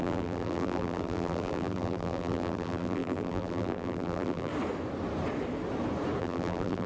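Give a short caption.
Metro train running at speed through a tunnel, heard from inside the carriage: a steady loud rumble of wheels on rail with the clickety-clack of rail joints.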